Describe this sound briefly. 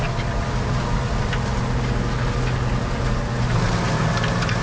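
Tractor engine running steadily under load, heard from inside the cab, as it pulls a Mandam disc harrow through stubble at about 12 km/h. A steady drone with a faint whine over it.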